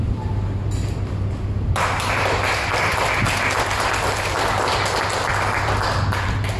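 Audience applauding. The applause starts suddenly about two seconds in and fades near the end, over a steady low hum.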